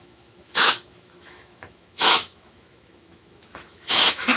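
Aerosol whipped cream can spraying in three short hissing bursts, about a second and a half apart.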